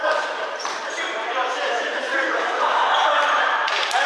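A basketball bouncing on a wooden gym floor, with players' voices calling out through the hall.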